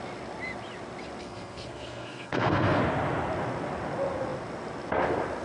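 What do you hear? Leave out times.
Aerial firework shells bursting.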